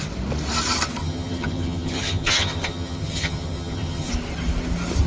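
Long telescoping metal fruit-picking pole being handled and extended, its sections sliding and knocking with faint scrapes and a few clicks, the sharpest about two and a half seconds in.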